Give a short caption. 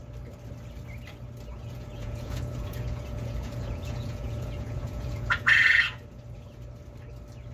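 Caged coturnix quail calling.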